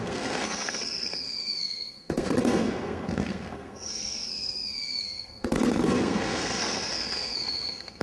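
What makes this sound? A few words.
fireworks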